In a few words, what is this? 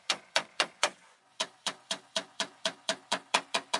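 hammer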